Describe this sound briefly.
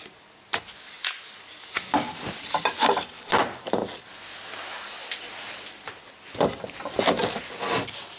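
Wooden tripod leg and its metal clamp band being handled and fitted together: scattered light knocks and clicks of wood and metal with some rubbing.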